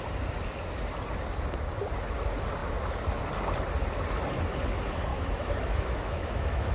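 River water flowing fast and rippling, a steady rushing noise with a low rumble beneath it.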